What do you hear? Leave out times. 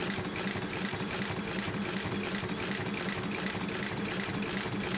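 Landis Model 12 K curved-needle sole stitcher running steadily as it stitches a leather sole: a rapid, even mechanical beat over a steady low hum.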